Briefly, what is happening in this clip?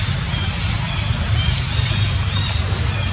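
Outdoor ambience: a steady low rumble with faint, short high chirps scattered throughout.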